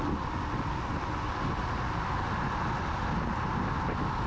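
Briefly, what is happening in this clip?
Wind rushing over the microphone and tyre noise from a Kaabo Wolf King GT electric scooter ridden at speed, with a steady whine running under it.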